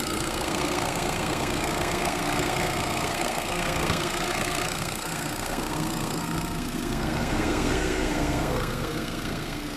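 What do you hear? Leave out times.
Hyundai Accent engine idling steadily with the air conditioning running, its A/C freshly recharged after a condenser leak repair.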